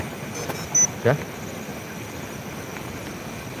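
A sharp click and, about a second in, a short high beep from handling a phone gimbal while it is being set up, over the steady high chirring of night insects such as crickets.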